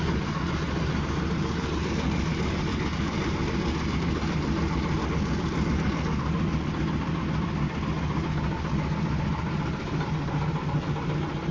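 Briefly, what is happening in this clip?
Automatic peanut blanching machine running, a loud steady mechanical noise with a low motor hum.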